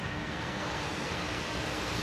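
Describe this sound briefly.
Jet airliner's engines at takeoff power as it starts its takeoff roll: a steady rumble with a faint hum, growing gradually louder.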